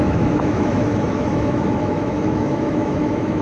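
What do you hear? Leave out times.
Portuguese CP suburban electric multiple unit moving slowly along the far platform track: a steady electric hum over a low rumble of wheels on rail.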